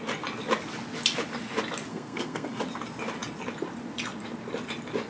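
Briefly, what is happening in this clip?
Close-up eating sounds: crunchy bites and chewing of raw cucumber, a steady stream of irregular crisp clicks and wet mouth sounds.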